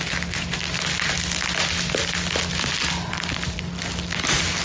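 Bubble wrap and plastic packing being handled and pulled from a shipping box: irregular crinkling with scattered crackles and small taps, sharpest about a second in and again near the end.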